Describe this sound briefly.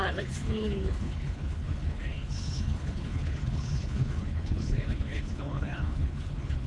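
Motor cruiser's engine running steadily at low speed, a low even hum, with water washing along the hull and wind buffeting the microphone.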